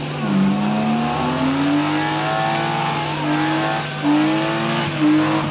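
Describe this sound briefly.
Car doing a burnout: the engine is held at high revs, climbing and dipping again and again, over the hiss of spinning tyres.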